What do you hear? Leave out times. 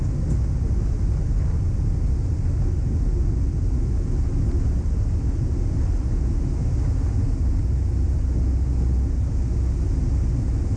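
Loud, steady low rumble inside the cabin of a Boeing 777-300ER during the landing rollout, as the wheels run along the runway with the spoilers raised.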